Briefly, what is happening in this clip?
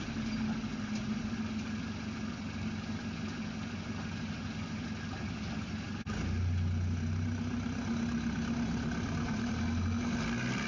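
Ford Ranger MK2's WL-T turbodiesel engine heard at the tailpipe as the truck drives along, pulling and easing off.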